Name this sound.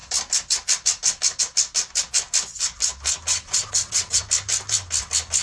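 ratchet wrench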